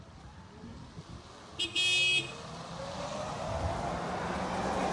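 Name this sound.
trolleybus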